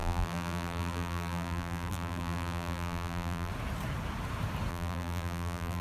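Steady road traffic noise from cars passing on a multi-lane street, with a few faint clicks over it.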